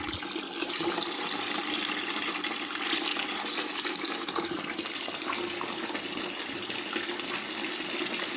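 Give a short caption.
Water from a Kiyosaki PSP2400 submersible pump's outlet hose splashing hard into a half-full bucket, over a steady hum.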